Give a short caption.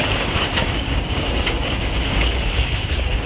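Cabin noise of a Mitsubishi Lancer Evo IX rally car on a gravel road: a low rumble of its turbocharged four-cylinder engine and tyres, with scattered sharp ticks and rattles. The rumble eases off gradually as the car slows after the stage finish.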